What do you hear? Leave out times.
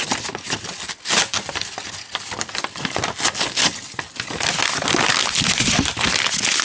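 Crinkling and rustling of packaging being handled.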